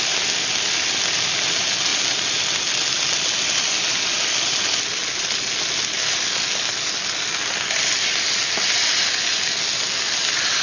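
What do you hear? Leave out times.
Thick slices of pork belly sizzling steadily in a hot frying pan.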